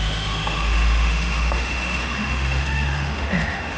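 Low, steady rumble of street traffic, loudest about a second in and easing off toward the end.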